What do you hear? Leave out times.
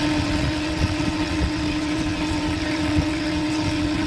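Steady machine hum holding one constant tone, over a continuous background rush of noise.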